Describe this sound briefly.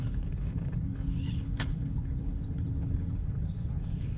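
Fishing kayak on the river.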